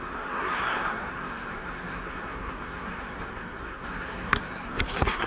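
Steady wind and road rush from a camera riding on a moving motorcycle, the Bajaj Avenger 220. A few sharp clicks come near the end.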